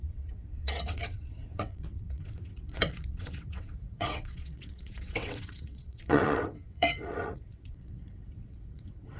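Metal chopsticks clinking against a ceramic bowl as they stir and lift saucy noodles: a string of separate light taps, with a longer wet, squelchy stretch a little past the middle as a mound of noodles is pulled up.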